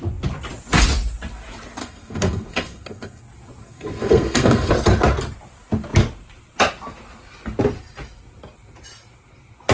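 Kitchen knocks and clatter from things being handled, with a door-like bang about a second in, a quick run of clatters around the middle, and another sharp knock near the end.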